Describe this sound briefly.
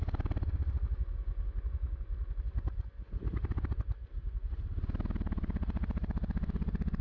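Dirt bike engines running in quick, even firing pulses.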